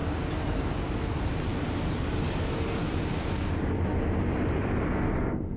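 Loud, steady engine noise with a low rumble and a held hum. It drops off sharply about five seconds in.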